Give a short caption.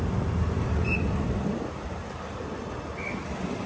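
Open golf cart rolling along a paved street: a low, steady rumble from the cart and its tyres.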